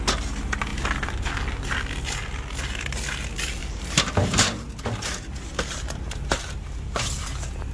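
An aluminium ladder knocking and clattering as it is carried, set against a truck trailer and climbed, with boots scuffing and crunching on icy ground. A steady low rumble runs underneath.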